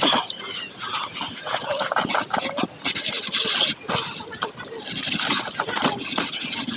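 Long knife cutting and scraping through raw pork on a pig carcass: faint, irregular crunching and scraping, louder in short stretches about two and a half and four and a half seconds in.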